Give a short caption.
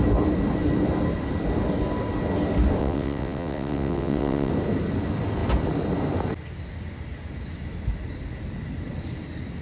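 Jet airliner passing high overhead.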